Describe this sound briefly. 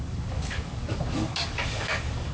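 Plastic air-intake parts being handled and pulled out of a car's engine bay: scattered clicks, knocks and light rattles.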